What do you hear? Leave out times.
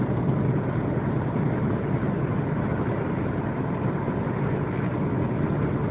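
Steady engine drone and road noise inside a vehicle's cab driving at speed on a snow-covered motorway, with a few steady humming tones.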